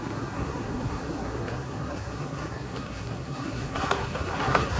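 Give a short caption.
Wind buffeting the microphone as a steady low rumble.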